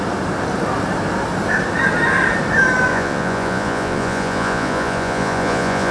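Steady outdoor background rumble and hiss, with one short, high animal call of about a second, starting about two seconds in.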